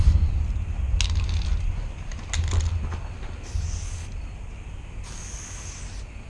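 Aerosol spray-paint can hissing in three short bursts as paint is sprayed onto concrete, with a few sharp clicks between the bursts and a low rumble underneath.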